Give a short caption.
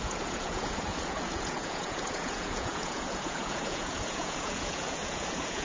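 Small meadow stream running over its shallow channel: a steady, even rush of water.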